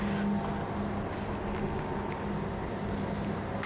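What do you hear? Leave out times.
Room tone.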